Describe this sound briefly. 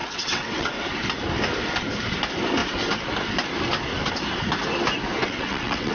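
Steam-hauled train of wooden passenger coaches running, with a steady rumble and the clickety-clack of wheels over the rail joints, heard from on board.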